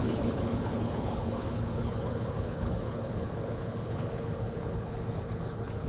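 Toyota 4Runner engine idling steadily, a low even rumble with a faint steady hum over it.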